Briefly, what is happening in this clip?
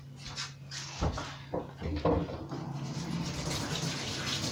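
A few light knocks and clicks of kitchen utensils being handled.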